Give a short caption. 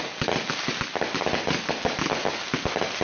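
A fireworks finale board firing.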